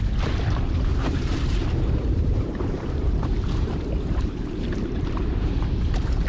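Strong headwind buffeting the microphone in a steady heavy rumble, over choppy sea slapping and splashing against a kayak and its paddle in short irregular splashes.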